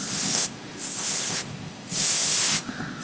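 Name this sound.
airbrush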